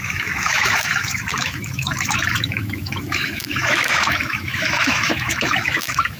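Shallow river water trickling and lapping at the bank, with small splashes as a hand lowers a small fish into the water to release it. The loudest splash comes about three and a half seconds in.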